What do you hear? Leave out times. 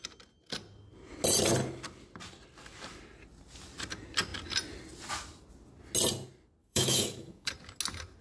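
Metal motorcycle clutch parts clinking and clanking as the clutch discs are handled and taken out of the clutch basket: irregular light clicks with a few louder clanks.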